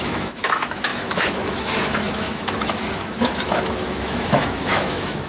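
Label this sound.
tool handling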